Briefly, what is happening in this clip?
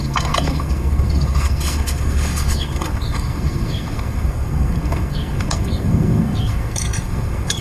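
Small metallic clicks and taps, scattered and irregular, as a hex key works the bolts of a motorcycle's lower engine guard, over a steady low hum.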